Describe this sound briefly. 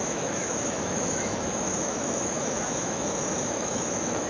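Insects trilling: one steady, high-pitched, finely pulsing trill that does not stop, over a low outdoor hiss.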